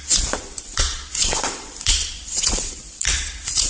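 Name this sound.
carving knife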